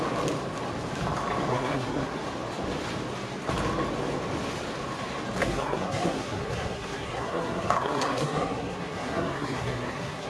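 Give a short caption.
Bowling alley ambience: a continuous rumble of bowling balls rolling down the lanes.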